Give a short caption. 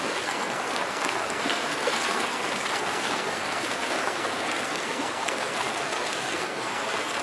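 Stream water rushing steadily over rocks, an even, unbroken rushing with no change in level.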